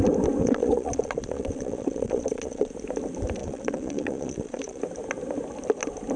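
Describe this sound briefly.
Muffled underwater gurgling and sloshing of water around a submerged camera during snorkeling, coming in irregular swells, with a faint steady high tone.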